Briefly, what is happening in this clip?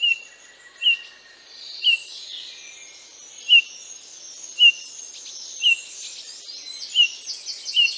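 Bird calls in three parts.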